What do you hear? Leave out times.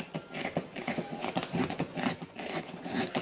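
A hand screwdriver twisting a self-drilling corkscrew anchor into drywall: a fast, irregular run of clicks and gritty scrapes as the threads cut into the gypsum.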